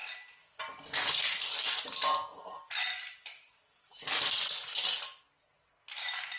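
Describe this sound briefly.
Cooked snail shells clattering and a wooden spatula scraping against a metal wok and a bowl as the snails are scooped out, in about six separate scoops with short pauses between.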